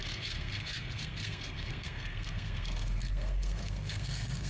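A cat crunching dry kibble: a quick, irregular run of small crisp clicks as it chews, with a steady low rumble underneath.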